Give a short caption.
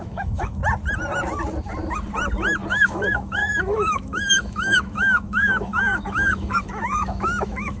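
A litter of young puppies whimpering and squealing: many short, high cries that rise and fall, often overlapping.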